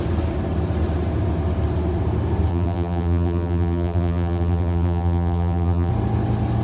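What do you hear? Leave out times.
Cabin sound aboard a New Flyer Xcelsior XD40 diesel bus under way.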